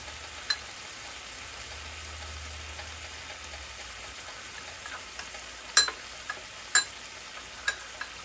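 Cubes of firm tofu frying in a pan: a steady sizzle with sharp pops scattered through it, the loudest two coming a second apart past the middle.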